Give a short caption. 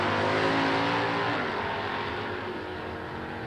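Drag-racing cars' engines running hard at the starting line.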